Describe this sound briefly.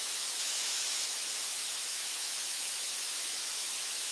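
Five 440 N bipropellant liquid apogee motor engines firing together on a test stand: a steady, high hiss.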